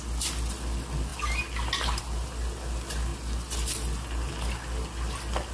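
Wet, washed jasmine rice dropped by hand onto sauce in a frying pan, making a few short wet splats and drips. A steady low hum runs underneath.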